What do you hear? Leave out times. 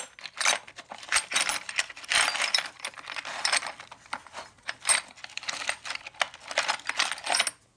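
Steel drill bits and punches clinking and rattling against each other as a hand rummages through a small tray of them, a quick irregular run of clinks.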